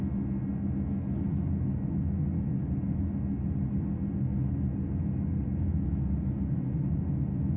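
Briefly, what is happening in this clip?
Inside a Class 158 diesel multiple unit under way: the underfloor diesel engine drones steadily over a heavy, even rumble of wheels on the rails.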